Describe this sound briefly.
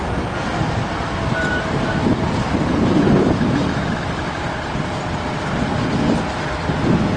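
Diesel locomotives working a freight train, heard from a distance.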